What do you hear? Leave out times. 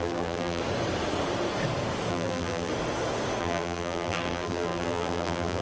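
Steady, loud din of a crowded exhibition hall.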